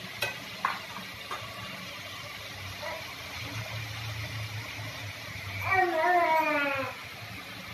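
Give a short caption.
Sliced onions and green chillies sizzling as they fry in oil in a kadai, while a spatula stirs them with irregular knocks and scrapes against the pan.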